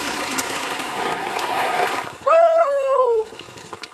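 An off-road vehicle's engine idling with a steady low putter, cutting out near the end. About two seconds in, a loud whoop from one of the riders rises sharply and slides down in pitch over about a second, louder than the engine.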